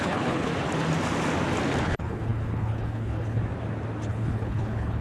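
Wind buffeting the microphone over water and boat noise aboard a harbour boat, which cuts off abruptly about two seconds in. It gives way to a steady low hum with a duller background wash.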